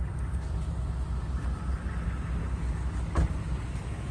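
A pickup truck's door is shut with a single sharp thump about three and a half seconds in, over a steady low rumble.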